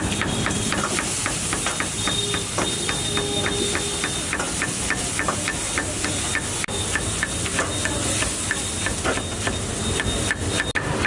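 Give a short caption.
Large kitchen knife chopping cabbage on a wooden chopping block.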